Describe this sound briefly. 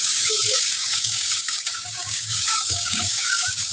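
Shredded chicken and masala sizzling in a non-stick frying pan while a spatula stirs and scrapes it against the pan, with scattered clicks and scrapes.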